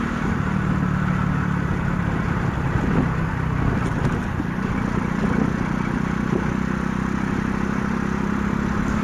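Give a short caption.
50 cc motorcycle engine running steadily under way, its pitch shifting a few times with the throttle.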